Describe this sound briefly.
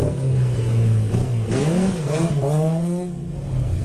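Historic rally cars being driven hard, one after another, engines revving up and dropping sharply with each gear change.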